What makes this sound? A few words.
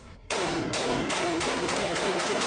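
gunfire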